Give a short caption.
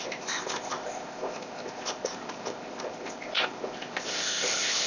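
Kitchen tap running into a bowl while split chickpeas are swished and rinsed by hand.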